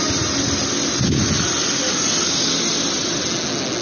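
Tactics Enjoy spinning reel being cranked by hand: its gears and rotor give a steady whirring hiss, fading slightly near the end.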